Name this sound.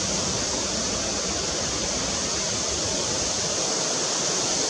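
ambient noise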